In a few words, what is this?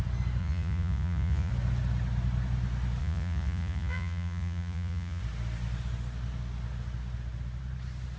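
car engine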